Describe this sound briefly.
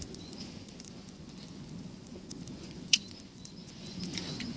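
Burning tuft of common reed plume fluff crackling.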